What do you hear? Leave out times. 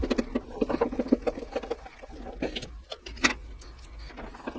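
A screwdriver driving the mounting screws of an auxiliary fan's metal plate into a heater's steel cabinet: small metallic clicks and quick runs of ticking.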